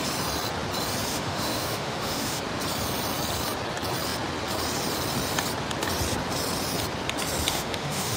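Aerosol spray-paint can hissing in a run of short sprays, broken by a dozen or so brief pauses. The can is nearly empty.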